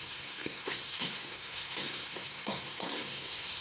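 Chopped aromatics sizzling in hot oil in a wok as they are stir-fried, with a metal spatula scraping and knocking against the wok about four times.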